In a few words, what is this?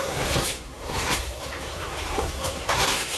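footsteps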